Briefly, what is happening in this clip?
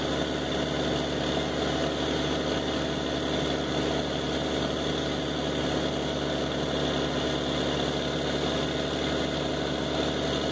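Engine-driven pump running steadily at an unchanging speed, about half throttle, with an even drone of several steady tones. The engine is working the pump against about 146–150 outlet pressure, held by an automatic throttle controller that is reaching for its maximum pressure.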